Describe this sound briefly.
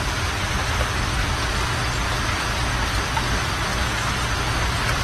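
Rain falling steadily and faintly, an even hiss with a few separate drops ticking now and then.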